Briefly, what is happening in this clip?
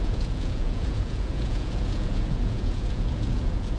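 Car driving on a rain-soaked road, heard from inside the cabin: a steady low rumble of tyres on the wet road and the running engine.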